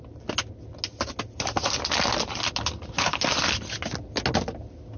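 Phone-case packaging being handled and opened: irregular crinkling and clicking rustles of the packaging, loudest in bursts about two seconds and three and a half seconds in.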